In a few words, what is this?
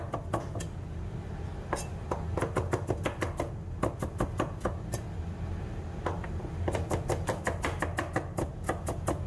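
knife chopping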